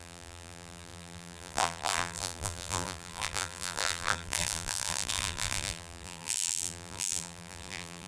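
Clear plastic case of miniature HSS twist drill bits being handled: a run of sharp plastic clicks and taps, then two short scraping rattles a little before the end.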